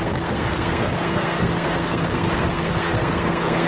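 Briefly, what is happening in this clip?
Motorboat engine running steadily at towing speed, with wind buffeting the microphone and the rush of the wake.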